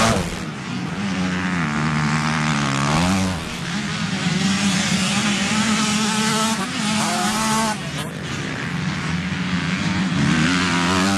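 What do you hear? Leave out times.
Motocross bike engines revving hard, rising and falling in pitch through the gears as several dirt bikes race past one after another on a dirt track.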